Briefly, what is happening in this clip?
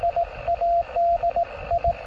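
Morse code (CW) received on a portable HF transceiver on the 15-metre band: a single tone of about 700 Hz keyed on and off in dots and dashes, over a steady hiss of band noise. The distant station is sending its call sign, a 33N signal report with fading (QSB), its operator's name and Kyiv as its location, and ends its turn with K.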